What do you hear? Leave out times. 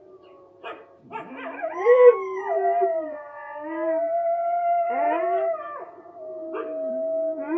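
A husky howls in long, sliding howls, joined by a wolf pack howling from a TV, so that several howls overlap at different pitches.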